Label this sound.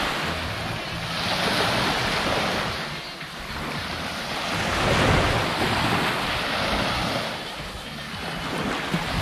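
ocean waves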